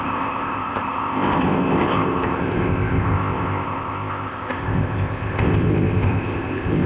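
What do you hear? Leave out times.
Heil Rapid-Rail automated side-loader garbage truck working its hydraulic arm.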